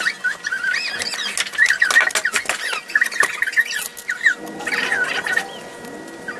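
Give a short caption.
Hand screwdriver driving small screws into the sheet-metal cover of a switching power supply: many sharp metal clicks and short squeaks from the turning screws, over a faint steady hum.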